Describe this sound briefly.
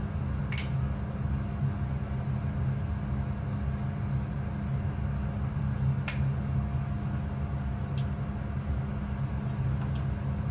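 Steady low mechanical hum from a running motor or appliance.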